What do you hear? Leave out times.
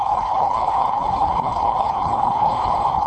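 Steady rushing wind and road noise on a bike-mounted camera as a road bike coasts downhill at about 45 to 55 km/h.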